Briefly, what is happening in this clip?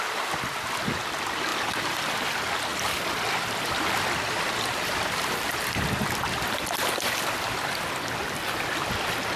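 River water flowing, a steady rushing hiss, with a few sharp clicks and knocks.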